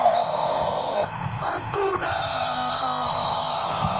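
Spanish-language football commentator's drawn-out goal cry: a held shout of about a second that falls away, then after a brief breath a second, longer held shout sliding slowly down in pitch.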